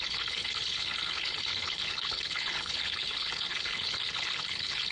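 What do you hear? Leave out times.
Hot cooking oil sizzling and crackling steadily in a frying pan.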